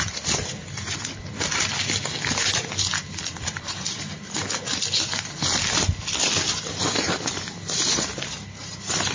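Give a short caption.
Packaging being handled: a cardboard box opened and foil condom wrappers and paper pouches pulled out and shuffled, crinkling and rustling in irregular bursts.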